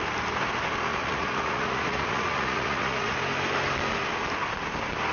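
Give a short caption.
Go-kart engine running hard.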